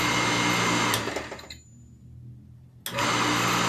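Half-horsepower Foset electric water pump running dry with a steady motor hum and whir; it is switched off about a second in and winds down to silence, then is switched back on just after three seconds and starts up abruptly, running again.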